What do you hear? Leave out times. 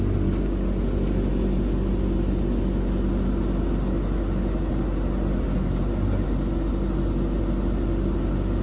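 Kobelco ED150 excavator's 95-horsepower diesel engine running steadily while the hydraulics angle its six-way dozer blade.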